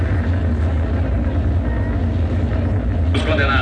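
A loud, steady deep rumble, with a voice heard briefly near the end.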